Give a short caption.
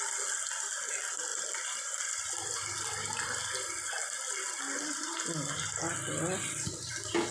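Sliced onions and garlic sizzling in hot oil in a wok: a steady, even hiss.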